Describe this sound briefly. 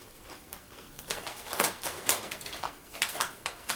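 Crinkly foil chip bag of Cheetos rustling and crackling as it is handled and reached into.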